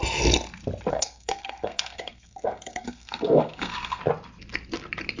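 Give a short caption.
Close-up crunching and chewing of crispy, sauce-glazed Korean fried chicken drumsticks, the coating cracking with each bite.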